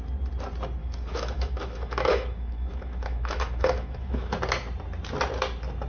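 Clear plastic blister tray and the plastic bag around a Nendoroid figure crinkling and crackling as hands work the figure loose, with one louder crack about one and a half seconds in.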